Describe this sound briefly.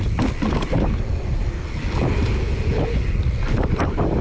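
A mountain bike ridden fast on a dirt trail: wind buffeting the camera microphone and the tyres rumbling, with scattered clicks, knocks and rattles from the bike over bumps.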